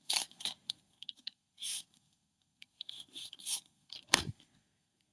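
Wrapper of a Pro Set football card pack crinkling and tearing as it is ripped open, in several crackly bursts, with a sharp thump about four and a half seconds in.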